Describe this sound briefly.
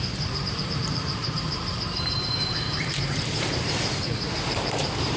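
A high, steady insect trill with a rapid, even pulse over a low background rumble, with a couple of sharp clicks.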